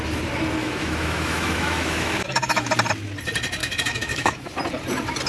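A motor vehicle engine running steadily as a low hum. For about two seconds past the middle it is joined by a fast run of sharp, evenly spaced clicks.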